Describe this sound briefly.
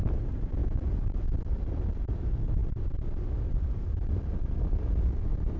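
Heavy wind buffeting a camera microphone on a moving motor scooter, over the scooter's engine running along the road.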